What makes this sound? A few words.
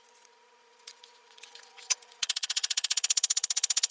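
clicking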